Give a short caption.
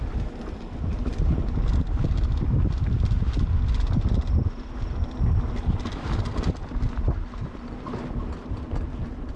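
Mountain bike riding down a rough dirt trail, heard from a camera mounted on the rider.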